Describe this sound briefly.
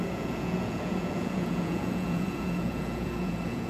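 Red CPTM electric commuter train running in alongside the platform, a loud steady rumble of wheels and motors.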